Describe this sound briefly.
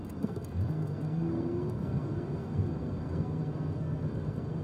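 Steady low rumble of road and engine noise inside a car being driven, with a few faint clicks here and there.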